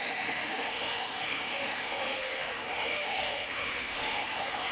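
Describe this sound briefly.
Horizontal band sawmill blade running through an old, weathered timber beam: a steady sawing hiss with an even whine held under it throughout.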